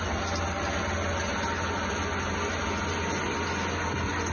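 CNC lathe drilling: a large insert drill bores into the centre of a spinning metal disc under a jet of flood coolant. It makes a steady machine hum under a continuous hiss of spraying coolant and cutting noise.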